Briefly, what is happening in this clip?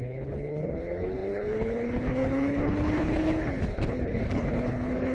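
BMW K1600 GT motorcycle's inline six-cylinder engine accelerating.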